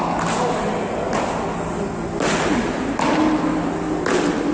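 Beach tennis paddles striking the ball during a rally, a sharp pock at each stroke. The first few hits are faint, the loudest comes about two and a half seconds in, and two more follow about a second apart.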